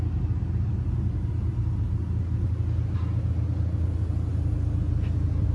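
Volkswagen Golf GTI Mk6's 2.0-litre turbocharged four-cylinder idling, a steady low rumble through a custom full exhaust with its Valvetronic valve closed.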